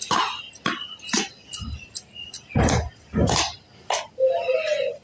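A spoon stirring ground spice powder in a steel plate: short, irregular scrapes and clicks as the spoon drags through the powder and touches the metal.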